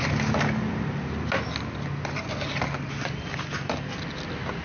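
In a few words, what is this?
plastic trays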